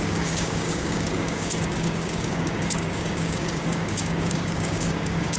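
Freely spinning bicycle rear wheel coasting, with a light tick about once per wheel turn, the ticks spacing out slightly as the wheel slows. The tick comes from a little piece of tape or reflective strip sticking up on the rim and catching at the rim brake.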